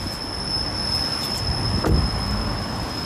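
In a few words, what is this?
car door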